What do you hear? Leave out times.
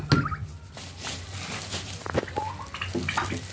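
Short calls from poultry, mixed with rustling and scraping as a woven plastic feed sack is handled.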